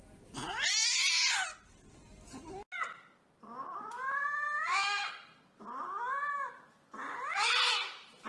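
Domestic cats yowling while held down for handling, each long call rising and then falling in pitch. A first cat gives two yowls, the second one loud. After a cut about a third of the way in, another cat gives a run of four yowls about a second apart.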